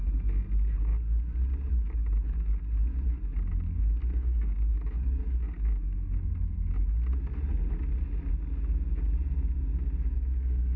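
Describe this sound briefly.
ATV engine running as the quad rides a rough trail.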